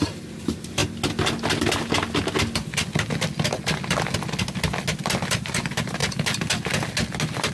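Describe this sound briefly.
Hand hoes chopping into a hard clay bank.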